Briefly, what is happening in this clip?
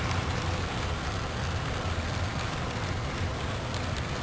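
HO scale model train of covered hopper cars rolling past on the track: a steady rattling rolling noise with a low hum underneath and faint scattered clicks.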